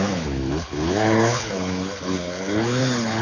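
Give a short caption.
Dirt bike engine revving up and down repeatedly as the rider works the throttle on a steep hard-enduro hill climb.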